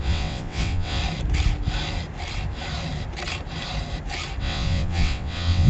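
A round chainsaw file rasping by hand through the cutters of a ripping chain, about two strokes a second, as the chain is sharpened.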